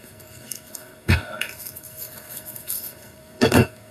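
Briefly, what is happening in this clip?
Handling noises of craft tools on a tabletop.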